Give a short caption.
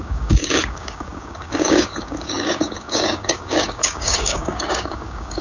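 Close-miked chewing and crunching of a crisp lettuce leaf eaten with paneer curry: many short crunchy bites and wet mouth sounds.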